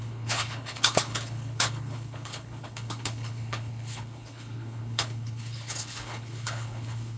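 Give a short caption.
LED backlight strips handled on a TV's sheet-metal back panel: scattered clicks, taps and light scraping as they are set down and pressed into place.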